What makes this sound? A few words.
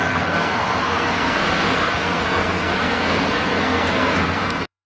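police siren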